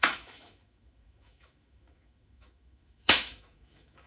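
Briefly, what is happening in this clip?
Ratchet and socket working on steel frame-rail bolts.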